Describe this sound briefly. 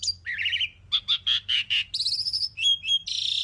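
Asian pied myna singing.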